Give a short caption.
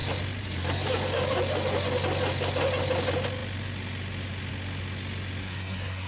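Hitachi ZX30U-5A mini excavator's diesel engine running steadily while the machine tracks and works its boom.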